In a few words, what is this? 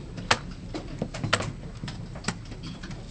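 chess pieces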